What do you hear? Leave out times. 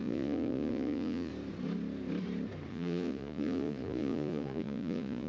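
ATV engine under hard riding, its pitch rising and falling over and over as the throttle is opened and closed.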